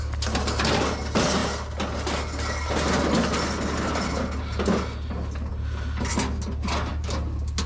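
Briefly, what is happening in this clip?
A metal barbecue grill being pushed and rolled across pavement.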